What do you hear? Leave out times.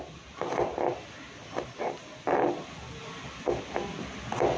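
Kitchen knife cutting garlic cloves on a cutting board.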